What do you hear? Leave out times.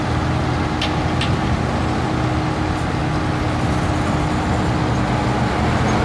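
Heavy dump trucks driving past on a dirt road over the steady hum of a running diesel engine.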